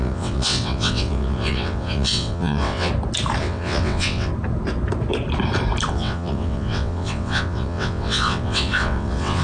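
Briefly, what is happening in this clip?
Close-miked chewing of a spoonful of creamy coleslaw.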